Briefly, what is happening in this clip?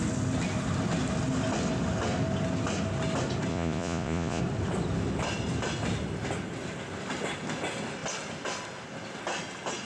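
A passenger train pulling out behind a ЭП1М electric locomotive.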